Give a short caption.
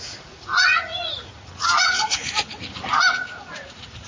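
Canada geese honking.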